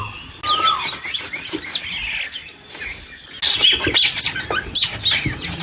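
Magpie nestlings giving high begging chirps while being fed. The calls are faint at first, then come in a louder flurry about four seconds in.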